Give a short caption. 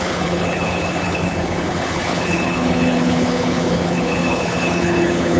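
Passenger train rolling slowly along a station platform, heard from an open car window: a steady rumble and hum.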